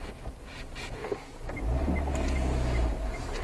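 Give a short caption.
A car driving slowly, heard from inside.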